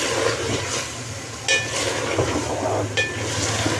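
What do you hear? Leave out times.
Chicken and mixed vegetables frying in a metal pot while being stirred, with a soft sizzle. Four sharp ringing clinks of the utensil against the pot.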